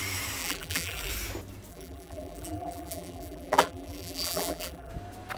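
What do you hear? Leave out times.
Wooden frame strips being handled and screws driven into them with a hand screwdriver.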